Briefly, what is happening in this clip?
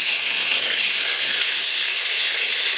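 Motorised Thomas the Tank Engine toy locomotive running with its wheels spinning free in the air: a steady whirring of the small motor and gears.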